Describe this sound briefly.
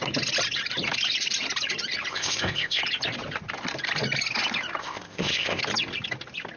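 A group of budgerigars chattering and chirping, many short overlapping squawky calls with no break.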